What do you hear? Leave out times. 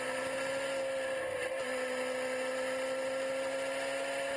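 Sport motorcycle engine running at speed, its pitch rising and falling gently as the throttle changes through the corners, over steady wind rush.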